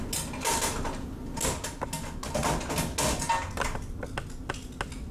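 Hand wire cutters snipping through a fluorescent ballast's lead wires: a scatter of short, sharp clicks, with a couple of louder knocks as the cutters and ballast meet the sheet-metal fixture pan.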